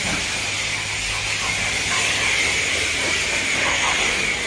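Self-service car wash pressure-washer wand spraying a high-pressure jet of water onto a car, a steady hiss with a low hum underneath.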